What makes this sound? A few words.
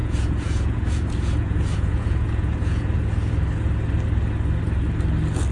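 car engine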